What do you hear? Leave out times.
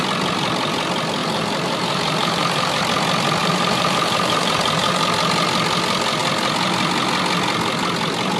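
Ford 7.3 L Power Stroke V8 turbo-diesel idling steadily, heard loud and close from the open engine bay.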